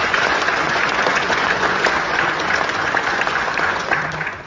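Audience applauding after a live band performance, with dense, steady clapping that fades out just before the end.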